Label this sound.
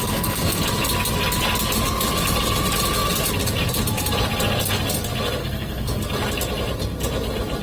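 hub motor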